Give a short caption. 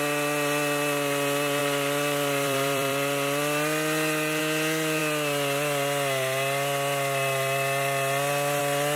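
Husqvarna 3120 XP chainsaw's two-stroke engine running at full throttle as the chain cuts through a large oak log.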